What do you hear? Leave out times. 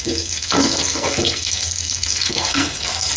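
Semolina-coated fish shallow-frying in hot oil in a pan: a steady sizzle with frequent small crackles and pops.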